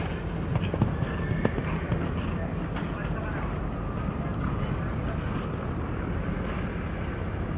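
Steady low background hum of an outdoor arena, with a few faint thuds of a horse's hooves cantering on sand.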